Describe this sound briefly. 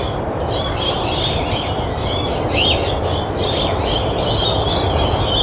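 A dense chorus of many small birds chirping and chattering at once, with quick high calls overlapping constantly over a steady background noise.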